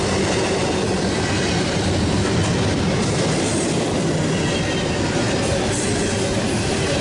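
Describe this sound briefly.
Double-stack intermodal container train rolling past: steady rumble and clatter of freight car wheels on the rails.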